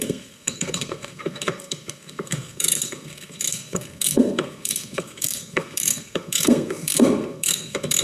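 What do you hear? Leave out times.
Ratchet wrench clicking as it tightens the bolted cable connections on the terminals of 6 V deep-cycle L-16 batteries.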